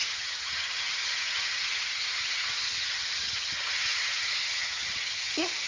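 Chicken strips sizzling in very hot oil in a stainless steel wok as they are sautéed and turned: a steady frying hiss.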